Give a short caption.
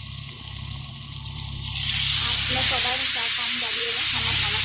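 Potatoes sizzling in hot oil in a steel kadhai.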